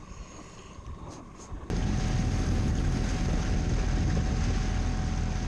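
A small skiff's outboard motor running at speed, with wind and rushing water, cutting in suddenly about two seconds in after a quiet opening.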